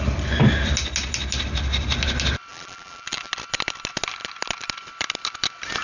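Brass wire brush scrubbing the dirty aluminium body of a small two-stroke moped carburetor: a quick run of scratchy strokes and small metallic clicks. A background hum cuts off abruptly about two and a half seconds in, and then the light clicks of small metal parts being handled continue.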